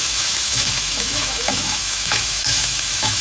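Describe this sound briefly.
Ground meat and onions sizzling in a stainless steel wok, stirred with a metal spatula that scrapes the pan, with several sharp clinks of metal on metal.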